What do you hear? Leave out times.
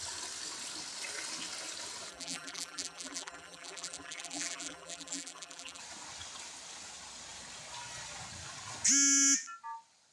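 Small stream rushing steadily over rocks.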